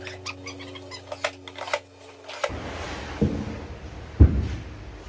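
White-faced plywood drawer panels being handled on a workbench, knocking against each other and the bench a few times, the loudest knocks near the end. Before that, a quick run of sharp clicks over a steady hum stops abruptly about halfway through.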